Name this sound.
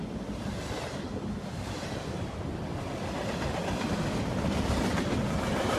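freight train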